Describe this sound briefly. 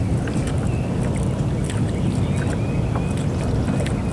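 Steady low rumble of water and wind around a bass boat on a lake, with a bird giving short, high whistled chirps again and again.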